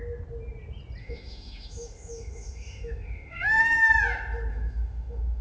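A single loud, nasal call from a peafowl about three and a half seconds in, lasting under a second and dropping at the end, over faint chirps of small birds.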